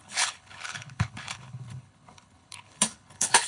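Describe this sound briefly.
Roasted coffee beans clattering and rattling as they are tipped from plastic bottles and measured with a copper scoop into a plastic cup.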